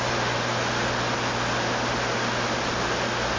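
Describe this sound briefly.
Steady rush of water flowing through a laboratory scale model of a vortex drop structure and its pipes, with a constant low hum.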